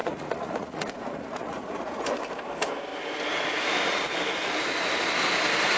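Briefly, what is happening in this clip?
Glider launching and climbing: clicks and rattles during the ground roll.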